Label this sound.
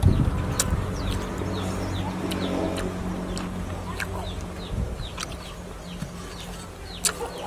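chicken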